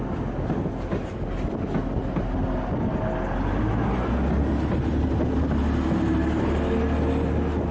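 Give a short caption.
TransPennine Express Class 185 diesel multiple unit running along the platform close by: wheels clicking over the rail joints and the underfloor diesel engines running, growing louder as the cars pass.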